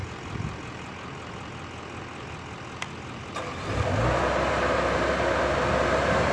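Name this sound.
skid steer engine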